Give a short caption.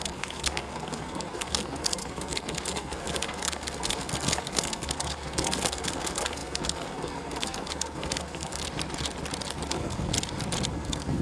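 Mountain bike ridden along a woodland singletrack: a steady rumbling noise, with dense, irregular clicks and rattles from the bike over rough ground.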